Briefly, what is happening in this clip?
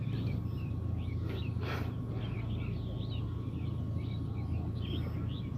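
Many small birds chirping in quick, overlapping calls over a steady low hum.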